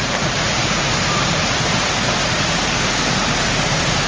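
Flowing river water rushing: a steady, even hiss with no breaks.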